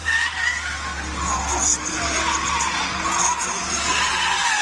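Car tyres squealing in a skid, a wavering squeal over a steady low drone of engine and road noise.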